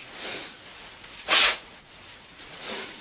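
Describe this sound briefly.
A person breathing forcefully in time with repeated frog-pose squats.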